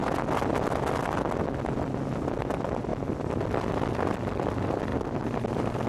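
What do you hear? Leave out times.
Motorcycle engine running steadily at road speed, under heavy wind buffeting on the microphone.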